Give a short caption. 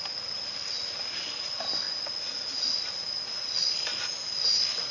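An insect singing.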